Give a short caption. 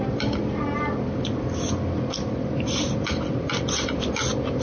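Close-miked chewing of a mouthful of rice.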